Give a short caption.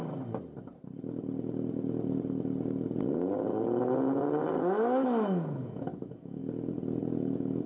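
Yamaha XJR1300's air-cooled inline-four engine running through a Lextek YP4 aftermarket silencer, idling with throttle blips.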